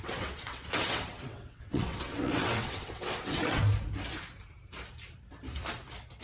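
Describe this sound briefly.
Rustling and scraping as a paper-faced fiberglass insulation batt is handled on the floor.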